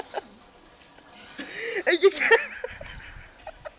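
A man's short burst of laughter about one and a half seconds in, after a quieter stretch, with a low rumble near the end.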